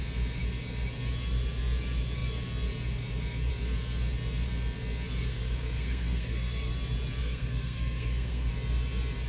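Steady low electrical hum with a faint even hiss, and no other distinct sound.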